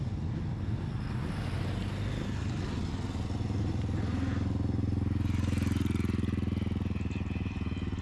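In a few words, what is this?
motorcycle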